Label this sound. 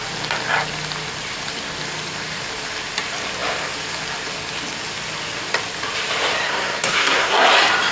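deep frying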